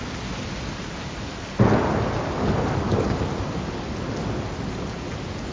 Soundscapes > Nature
Rain and thunder
This was from a storm on 4-24-25 located in the midwest of the USA.
Rain, Thunder, Thunderstorm, Weather, Wind